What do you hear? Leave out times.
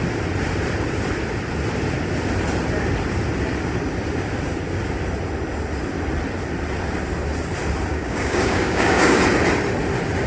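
R46 New York City subway car running at speed across the Manhattan Bridge's steel span, heard from inside the car.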